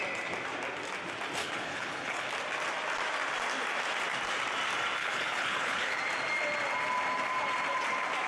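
Arena crowd applauding, a dense, steady clapping that starts sharply and holds throughout.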